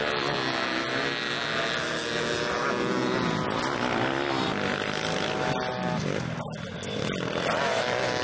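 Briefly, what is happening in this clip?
Small motocross dirt bike's engine revving, its pitch climbing and falling again and again as the rider accelerates and lets off on the track.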